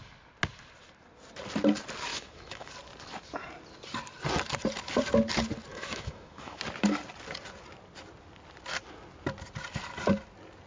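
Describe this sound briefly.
A hatchet pounding wooden stakes into the forest floor.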